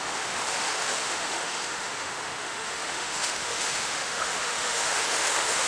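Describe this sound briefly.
Steady outdoor noise of wind and surf along a rocky shoreline.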